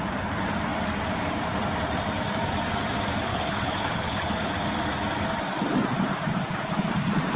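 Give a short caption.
Mercedes-Benz ML63 AMG's twin-turbo V8 idling steadily, with a faint steady whine over the engine note.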